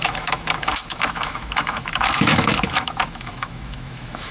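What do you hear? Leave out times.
Irregular small metal clicks, taps and scrapes of a screwdriver working the tone-arm mounting screws inside a Technics SL-1200 turntable base, with light clinks of loose metal parts.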